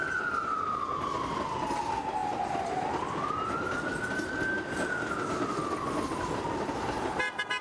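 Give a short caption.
An emergency vehicle's siren wailing.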